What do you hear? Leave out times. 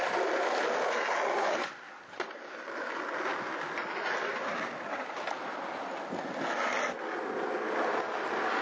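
Skateboard wheels rolling over asphalt and concrete, a steady gritty rumble that drops away and picks up again a few times, with a few sharp clacks of the board.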